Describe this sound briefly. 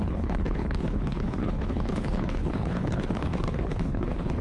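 SpaceX Falcon Heavy's 27 Merlin engines heard during ascent: a loud, steady low rumble with crackle.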